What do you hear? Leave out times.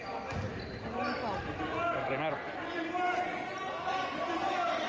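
Basketball bouncing on a hardwood gym floor during play, under the chatter of spectators' voices echoing in a large hall.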